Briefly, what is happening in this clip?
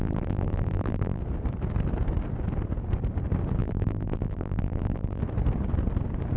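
Wind buffeting the microphone of a camera on a moving motorcycle, a steady low rumble with road and engine noise underneath.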